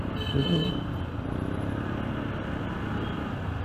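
Steady riding noise of a motorcycle in city traffic: engine, road and wind blend into a constant rush. A short high-pitched tone sounds about half a second in.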